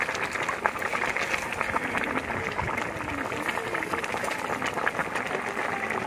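Ginataang papaya, green papaya and tambakol tuna in coconut milk, boiling in a wide steel pan: a steady, dense bubbling and popping.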